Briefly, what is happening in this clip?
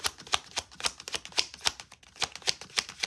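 A deck of tarot cards being shuffled by hand.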